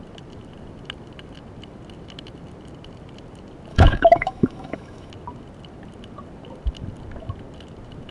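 A speargun fired underwater about four seconds in: one sharp, loud crack followed by about a second of rattling as the spear strikes into the rock crevice. Faint scattered underwater ticking and crackling fill the rest.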